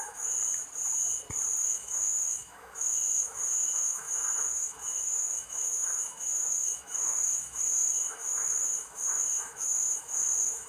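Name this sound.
cricket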